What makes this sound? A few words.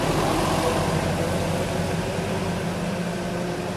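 vehicle engine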